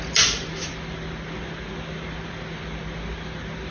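Bench power supply feeding the MHD thruster's electrodes: a single sharp click of its switch a moment in, then a steady low hum.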